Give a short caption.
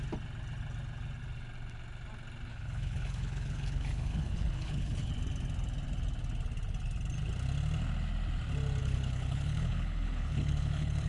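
Tractor diesel engine running steadily.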